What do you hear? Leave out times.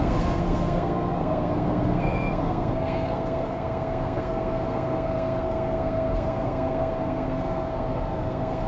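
Interior sound of a Mercedes-Benz O530 Citaro Facelift city bus standing with its diesel engine idling: a steady rumble with several held humming tones.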